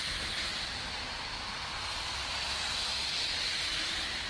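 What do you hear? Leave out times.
Passing vehicles, their tyres hissing on a wet, slushy road.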